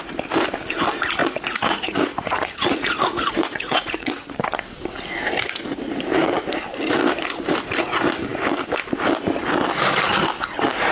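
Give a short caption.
Shaved ice being crunched and chewed close to a clip-on microphone: a dense, continuous run of crisp crunches.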